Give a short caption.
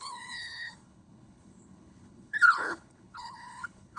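Six-week-old Brittany puppy whining and whimpering in a string of short, high-pitched cries that mostly fall in pitch.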